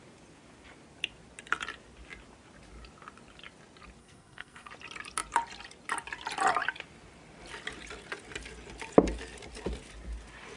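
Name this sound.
whisk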